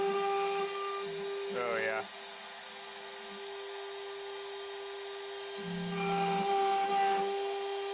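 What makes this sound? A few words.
CNC router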